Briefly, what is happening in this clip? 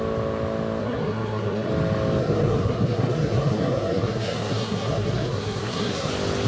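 Sentry 10V2T dual-tone outdoor warning siren sounding a steady chord, its pitch drifting slowly lower. Wind buffets the microphone in gusts.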